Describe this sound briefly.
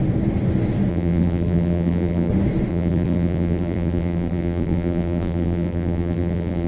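Boeing 767-300ER jet engines running at idle while taxiing, heard from inside the cabin: a steady low drone with a faint high whine over it.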